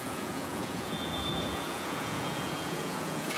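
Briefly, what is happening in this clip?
Long flat metal spatula striking and scraping a large tawa griddle as an egg mixture is chopped up.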